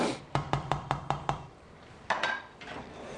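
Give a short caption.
Cookware clatter as sliced beef tongue is tipped from a glass bowl into a stainless steel pan of tomato sauce and stirred in: scattered knocks and clinks of bowl and utensil against the pan.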